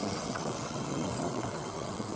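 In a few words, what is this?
steam train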